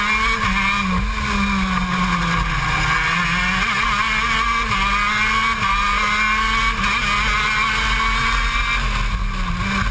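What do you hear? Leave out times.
KZ2 kart's 125cc two-stroke engine at racing speed, heard from on board; its pitch climbs and drops sharply again and again as the kart accelerates, shifts and slows for corners.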